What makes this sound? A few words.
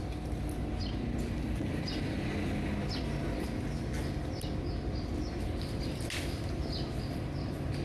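bird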